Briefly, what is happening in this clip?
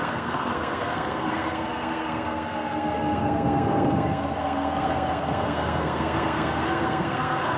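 Sur-Ron electric dirt bike ridden fast over grass: its motor whines faintly, its pitch shifting with speed, under a steady rushing noise.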